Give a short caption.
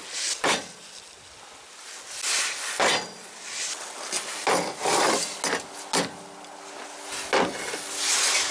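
A series of sharp knocks and cracks, about ten of them at irregular intervals, with rustling and handling noise between.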